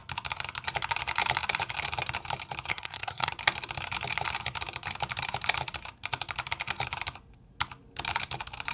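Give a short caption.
Fast typing, about 116 words a minute, on a custom 60% mechanical keyboard with Kailh Box Brown tactile switches, thick 1.5 mm PBT keycaps and a wooden case.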